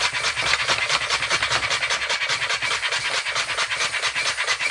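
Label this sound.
air engine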